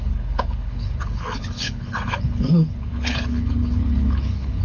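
Light clicks, rubbing and scraping of plastic dashboard parts being handled and fitted by hand, over a steady low hum. One brief, louder low sound a little past halfway is the loudest moment.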